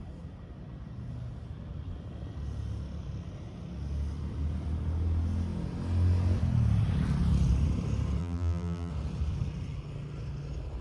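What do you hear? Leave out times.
A motor vehicle driving past.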